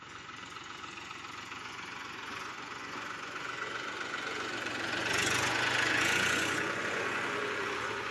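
Massey Ferguson 7235 DI tractor's 35 hp three-cylinder diesel engine running steadily as the tractor drives off. It grows louder to a peak a little past the middle, then eases. A short click comes right at the start.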